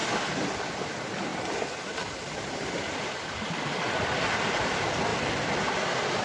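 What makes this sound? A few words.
ocean waves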